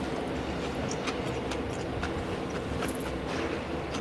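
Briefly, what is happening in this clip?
Steady mechanical rumble of construction work going on outside, with a low drone and a few held tones, loud enough to count as intrusive background noise. Scattered small clicks of eating with wooden chopsticks sit on top of it.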